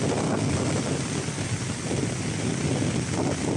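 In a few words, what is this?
waves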